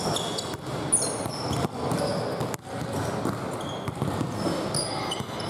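A basketball being dribbled on a hardwood gym floor, several separate bounces, with brief high-pitched sneaker squeaks from players moving on the court.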